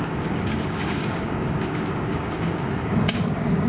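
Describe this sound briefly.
Pot of sinigang soup at a rolling boil, a steady bubbling hiss with small pops.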